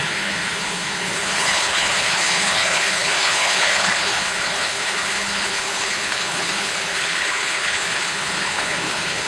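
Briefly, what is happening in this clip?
Fimaksan automatic log carriage and hydraulic vertical band saw running: a steady hissing machine noise with a low hum, broken by several sharp knocks.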